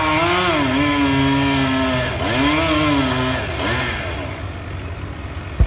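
Chainsaw running at high revs, its pitch dipping under load and climbing back twice as it cuts into the pine trunk, then dying away over the last two seconds. A heavy thud near the end.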